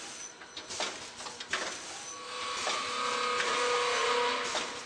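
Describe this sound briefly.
Golpack VF 160 vertical form-fill-seal packaging machine running.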